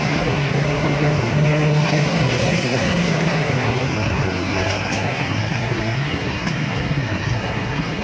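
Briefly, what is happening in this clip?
Street traffic.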